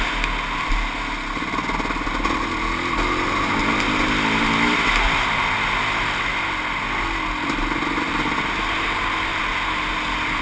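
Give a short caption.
Kawasaki KX500 two-stroke single-cylinder dirt bike running along a trail, its pitch rising and falling with the throttle, heard from a helmet camera over a steady rush of wind noise. A few brief knocks stand out.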